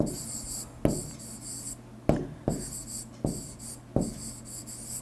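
A stylus writing by hand on a tablet screen: about six sharp taps, each followed by a short scratchy stroke, as a word is written out.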